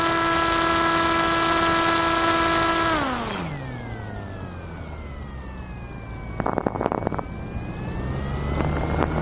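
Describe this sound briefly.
Motor and propeller of an FPV aircraft, heard from on board, running at a steady high pitch.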